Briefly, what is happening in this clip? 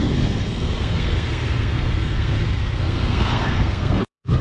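Motorcycle engine under way, its pitch rising several times as it accelerates through the gears, over steady wind and road noise.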